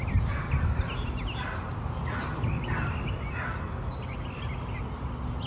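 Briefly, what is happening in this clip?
Outdoor ambience: a steady low rumble with birds chirping, many short high chirps scattered throughout.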